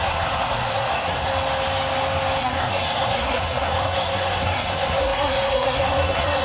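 Spanish-language TV commentator's drawn-out goal cry, a single "gol" held at one steady pitch without a break, over the stadium crowd cheering.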